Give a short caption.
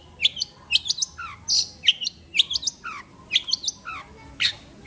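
Long-tailed shrike singing: fast runs of sharp chirps and trills.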